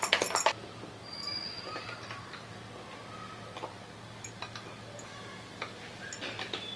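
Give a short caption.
A spoon stirring thick gram-flour batter in a glass bowl, clinking and scraping against the glass.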